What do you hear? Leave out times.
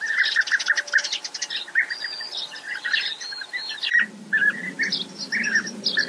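A colony of European bee-eaters calling, with many short, overlapping calls in quick succession.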